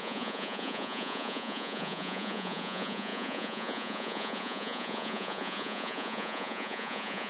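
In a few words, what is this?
waterfall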